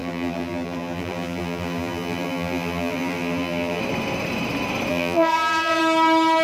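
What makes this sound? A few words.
train horn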